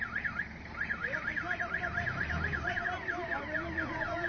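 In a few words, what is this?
vehicle engine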